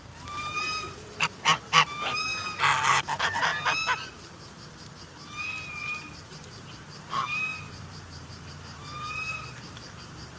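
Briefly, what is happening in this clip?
Domestic geese honking over and over while swimming: short calls, often in quick runs.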